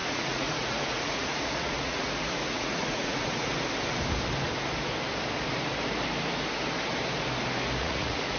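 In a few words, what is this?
rain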